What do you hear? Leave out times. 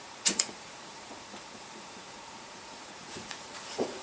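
Zippo windproof lighters being handled.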